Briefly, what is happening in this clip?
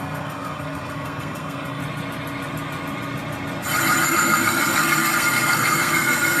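Metal lathe turning a BMW N54 turbo's cast aluminium compressor housing, its boring tool cutting the bore. Under a steady machine hum.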